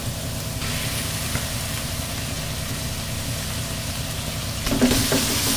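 Raw bone-in chicken pieces sizzling as they go into hot oil and browned onion paste in a metal kadai. The sizzle is steady, steps up a little about a second in, and gets clearly louder about five seconds in as more pieces drop into the pan.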